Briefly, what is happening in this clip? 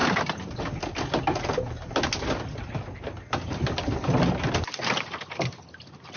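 Dry vines and brushwood rustling and crackling as they are handled and laid over a bamboo roof frame, with many small snaps and clicks.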